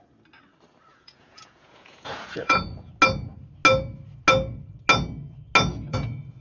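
Hammer blows on a steel part under the truck, a little under two strikes a second beginning about two and a half seconds in, each blow ringing metallically.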